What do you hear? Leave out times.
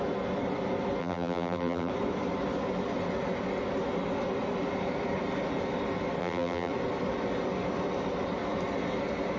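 High-pressure propane burner under a crawfish-boil stockpot running wide open: a loud, steady roar with a few held tones in it.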